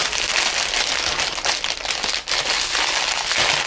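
Clear plastic packaging bag crinkling and crackling continuously as it is handled and opened, with many small crackles.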